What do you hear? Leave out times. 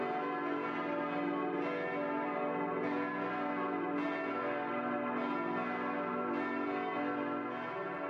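Church bells ringing together in a steady, continuous peal, their strokes overlapping so the tones never die away.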